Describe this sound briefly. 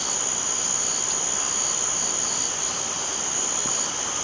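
Steady chorus of insects, crickets among them: a continuous shrill trill with a fainter pulsing chirp beneath it.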